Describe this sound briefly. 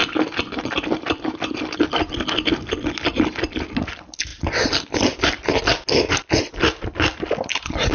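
Close-miked eating of spicy ramyeon.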